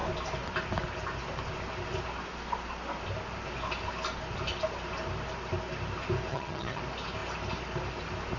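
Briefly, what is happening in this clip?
Fish room ambience: aquarium water trickling and dripping over a steady equipment hum, with small irregular drips and ticks throughout.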